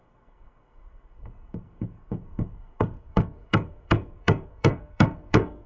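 Hammer driving 20 mm nails through roofing felt into an 18 mm wooden roof board: a run of blows about three a second, light taps at first about a second in, then hard, sharp strikes.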